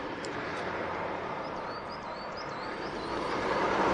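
A large tanker lorry approaching along a steel road bridge, its engine and tyre noise growing louder toward the end as it draws near. A few faint high chirps in the middle.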